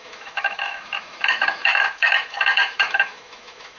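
Crunching into a crisp panko-breaded fried chicken cutlet: a quick run of crackly crunches over about three seconds, loudest in the middle.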